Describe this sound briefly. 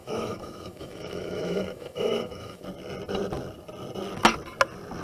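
Brother ScanNCut SDX225 cutting machine cutting fabric.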